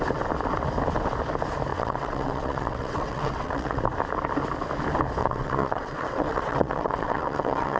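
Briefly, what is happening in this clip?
Steady rumble of a bicycle rolling over a dirt trail, picked up through a handlebar-mounted camera, with small knocks from the bumps and wind on the microphone.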